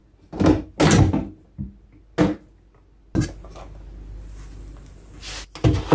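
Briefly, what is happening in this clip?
Dishwasher racks and plastic parts clattering and knocking.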